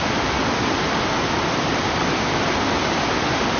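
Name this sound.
river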